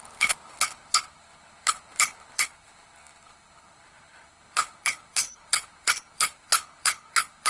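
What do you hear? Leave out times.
Hammer tapping a steel ARP rod bolt into a Classic Mini 1310cc engine's lightened connecting rod. Sharp metallic taps, some with a brief ring: two short groups of three.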